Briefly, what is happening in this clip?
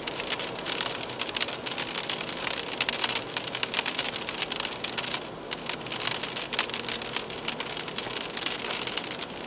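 Heavy rain hitting the windshield and roof of a moving car, heard from inside the cabin: a dense, continuous crackle of drop impacts that swells and eases.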